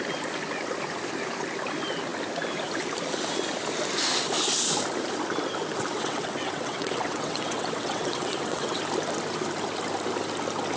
Vassar College, Raymond Avenue, Poughkeepsie, NY, USA - Vassar Farm, fresh snow, sunny afternoon, water trickling under thin ice downstream from beaver dam
Standing on a boardwalk above a stream and swampy area created by a beaver dam, thin ice with water trickling below